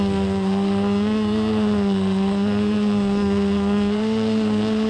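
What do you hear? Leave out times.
Multirotor drone's electric motors and propellers running, heard loud through the drone's own camera, a steady buzz whose pitch dips and recovers several times as the throttle changes.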